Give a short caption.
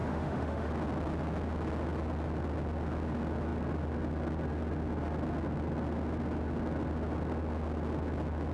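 Steady cabin noise of a jet airliner in flight, heard from a window seat: a loud, even rush of engines and airflow, heaviest in the low range.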